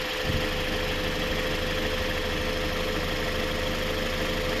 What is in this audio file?
Sound effects > Other mechanisms, engines, machines
clip auto (2)
Avensis, Auto, Toyota